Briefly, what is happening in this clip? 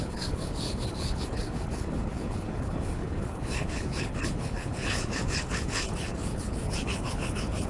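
Coloured pencil rubbed rapidly back and forth on paper, shading a large area in runs of quick strokes with short pauses, over a steady low background hiss.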